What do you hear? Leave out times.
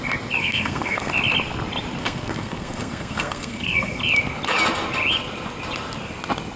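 Small birds chirping in clusters of short high notes, over scattered knocks and rustles.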